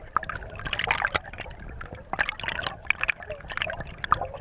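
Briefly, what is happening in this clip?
River water heard underwater: a dense, irregular crackling and gurgling of moving water and bubbles over a steady low rumble, as picked up by a submerged action camera in a shallow riffle.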